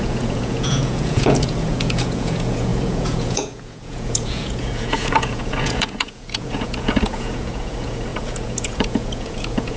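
Scattered soft clicks and knocks over a steady low hum, from the camera being handled and moved, with the level dipping briefly twice.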